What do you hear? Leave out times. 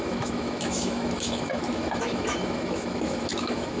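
Close mouth and hand eating sounds: wet, sticky squishing and chewing of finger-millet dhido and chicken curry eaten by hand, with scattered soft smacks and clicks.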